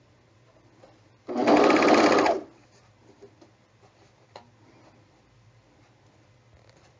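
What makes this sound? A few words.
serger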